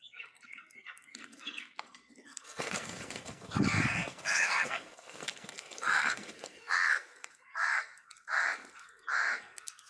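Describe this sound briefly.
House crows cawing.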